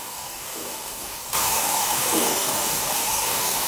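Steady hiss of the recording's background noise, jumping suddenly louder about one and a half seconds in and then holding steady; no distinct knock stands out.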